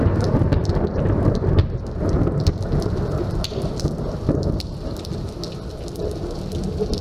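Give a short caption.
Thunderstorm: rain falling with deep rumbles of thunder.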